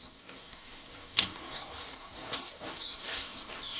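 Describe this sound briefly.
Long hand screwdriver driving a washered screw through a vermiculite board into the wall: quiet scraping and small clicks.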